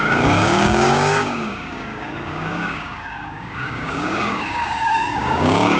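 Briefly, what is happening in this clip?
A car doing donuts.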